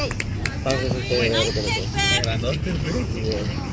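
Voices shouting across a youth soccer field, with one high-pitched shout a little after two seconds in, over a steady low outdoor rumble.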